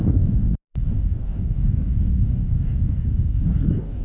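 Wind buffeting the microphone: a steady low rumble, broken by a split-second dropout about a second in.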